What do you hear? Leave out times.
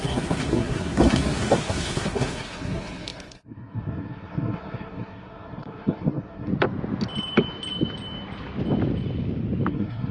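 Wind buffeting the microphone and rod-and-reel handling.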